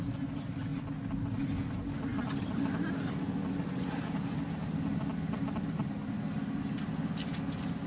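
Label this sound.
van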